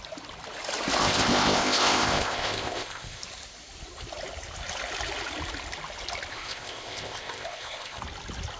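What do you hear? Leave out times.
Small sea waves washing in among boulders on a rocky shore.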